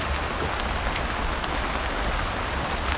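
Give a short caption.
Steady rain falling.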